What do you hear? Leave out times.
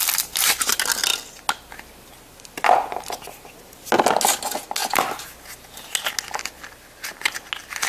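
Foil wrapper of a Kinder Surprise egg crinkling and tearing as it is peeled off.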